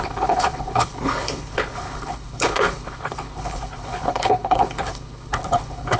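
Irregular clicks and taps of plastic and small parts as the Cholestech LDX analyser's white plastic case and circuit board are handled during disassembly, with one sharper knock about three seconds in.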